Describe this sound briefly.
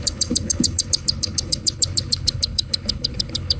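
Cockatiel chicks begging while a parent feeds them: a rapid, high-pitched pulsing chirr.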